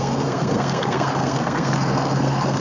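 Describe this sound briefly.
Robinson R44 Raven II helicopter, with its six-cylinder Lycoming IO-540 piston engine, running on the ground with the main and tail rotors turning, ahead of lift-off.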